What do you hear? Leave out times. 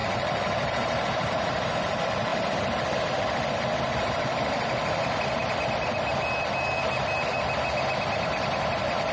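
FDM 3D printer printing. Its stepper motors give short, evenly spaced tones and quick rising-and-falling whines as the print head moves back and forth, over the steady whoosh of the hotend cooling fan.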